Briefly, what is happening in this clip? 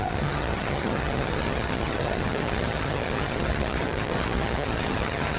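Steady wash of splashing from many swimmers doing front crawl in a large indoor pool, blended into one even noise.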